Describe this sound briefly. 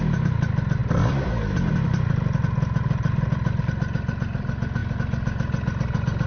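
Honda Dio two-stroke scooter engine running on a new aftermarket exhaust pipe, a steady pulsing idle.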